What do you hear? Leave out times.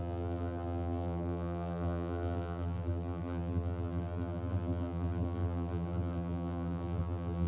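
Motorcycle engine running while riding, heard from the rider's seat with wind and road noise.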